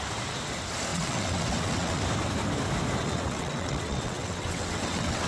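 Steady wash of sea surf and wind, with a fluctuating low rumble of wind buffeting the microphone.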